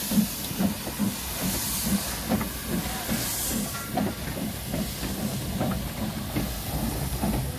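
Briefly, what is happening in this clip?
Steam locomotive pulling away with a train, its exhaust chuffing in a steady beat that gradually quickens, with steam hissing. As the engine goes past, the chuffs give way to the continuous rumble of the coaches rolling by on the track.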